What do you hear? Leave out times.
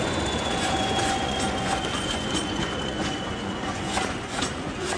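A pair of English Electric Class 20 diesel locomotives passing with a train.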